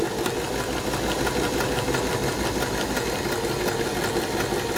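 Janome My Style 20 sewing machine running steadily with a rapid, even stitch rhythm. It is sewing the reverse leg, step three, of a four-step buttonhole.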